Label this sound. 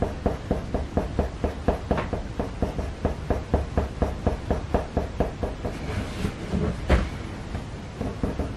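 pencil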